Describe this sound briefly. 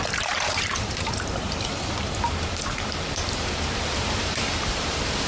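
Water splashing and dripping as a cleaned blue crab is rinsed of its guts, in two spells.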